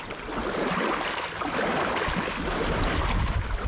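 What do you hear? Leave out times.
Wind buffeting the microphone over small waves lapping at the lake shore: a steady, uneven rush with a gusty low rumble.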